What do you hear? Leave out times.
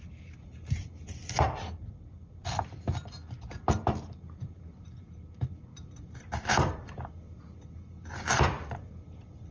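Kitchen knife chopping a raw carrot on a wooden cutting board.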